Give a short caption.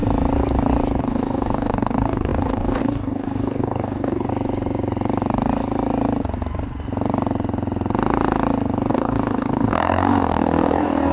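Enduro motorcycle engine running as the bike is ridden along a dirt track, its pitch rising and falling several times as the throttle opens and closes.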